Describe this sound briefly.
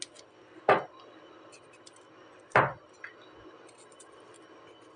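Kitchen knife cutting broccoli.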